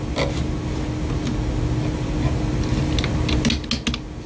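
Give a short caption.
Pork belly and sliced mushrooms sizzling in a frying pan while being stirred and turned.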